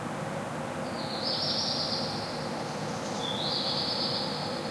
Birds and ambiance
Forest near a town. The bird sounds from the forst combine with the ambiance of the town.